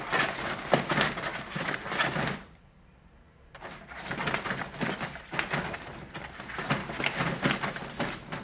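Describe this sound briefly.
Sheets of printer paper rustling and crinkling as a Maine Coon cat pushes its head and paws into them, in three long spells with short quiet gaps between.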